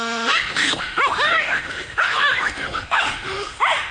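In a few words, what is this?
dog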